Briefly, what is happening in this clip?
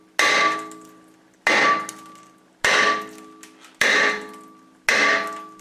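A short, heavy hammer striking the hub face of a rust-seized rear brake rotor on a 2014 Subaru Outback, between the wheel studs. The cast-iron rotor rings after each blow. There are about seventeen blows in two runs.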